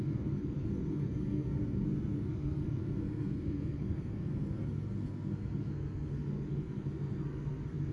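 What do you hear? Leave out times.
Cabin noise of a Boeing 787-9 with Rolls-Royce Trent 1000 engines at low thrust while the jet rolls slowly on the ground: a steady rumble with a low hum, not spooling up.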